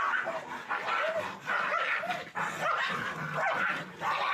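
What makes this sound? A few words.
dog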